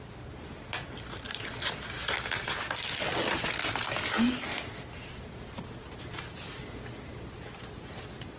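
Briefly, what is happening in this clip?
Paper and card stock being handled at a craft table.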